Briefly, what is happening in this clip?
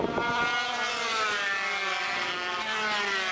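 Racing motorcycles running at high revs as they come down the straight and pass.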